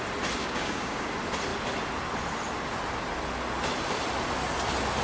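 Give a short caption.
HXD1B electric locomotive hauling 25B passenger coaches past while pulling out of a station: a steady rumble of wheels on rail.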